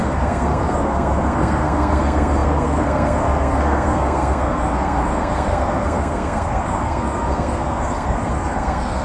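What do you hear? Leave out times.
Steady outdoor background noise with a low rumble on the microphone, and faint, evenly repeating high pulses.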